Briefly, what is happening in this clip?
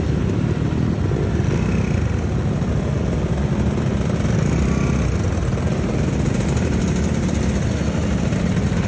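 A long procession of motor scooters, Vespas among them, riding past one after another. Their small engines run in a steady, continuous mass of sound with no break.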